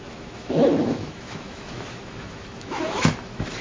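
Hidden zipper on a satin pillowcase being worked, along with handling of the satin fabric, heard as two short, soft bursts.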